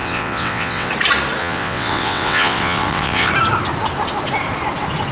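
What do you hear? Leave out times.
Egrets calling: many overlapping calls.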